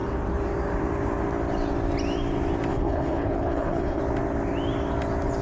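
Steady hum of the fishing kayak's drive as it moves the kayak, with wind rumbling on the microphone.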